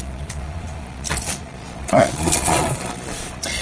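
A plastic Machine Robo Mugenbine combining robot figure being handled and moved across a tabletop by hand: a few faint, scattered clicks and light knocks, over a low steady hum.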